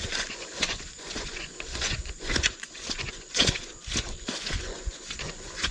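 Footsteps on grass and fallen palm fronds, an uneven series of soft thuds and rustles, with clothing rubbing and knocking on the microphone as the carrier walks.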